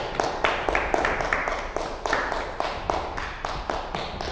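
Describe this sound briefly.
Audience applauding.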